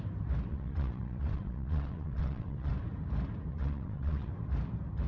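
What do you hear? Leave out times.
Rhythmic pulsing from a sound installation inside a corrugated-steel grain bin.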